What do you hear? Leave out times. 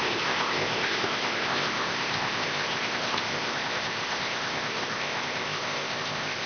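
Waterfall: water rushing in a steady, even noise that holds without change.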